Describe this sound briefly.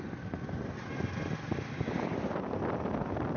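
Traffic noise on a highway mixed with wind buffeting the microphone: a loud, steady rush with irregular gusty thumps.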